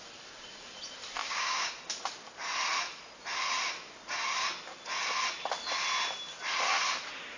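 Yellow-tailed black cockatoos giving a run of harsh, rasping calls, about one a second, starting a second or so in, with a few sharp cracks of rotten wood being ripped open between them.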